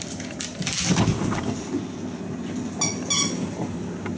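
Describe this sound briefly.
Squeaky toy being chewed by a labradoodle: repeated short high squeaks in clusters.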